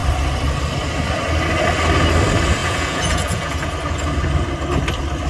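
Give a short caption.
Heavy earthmoving machinery's diesel engine running steadily.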